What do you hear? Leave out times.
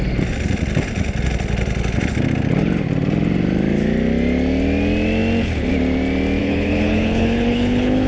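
Ducati Panigale V4S's 1103 cc V4 engine under way.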